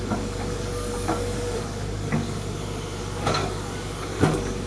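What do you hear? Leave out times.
Hitachi hydraulic excavator digging.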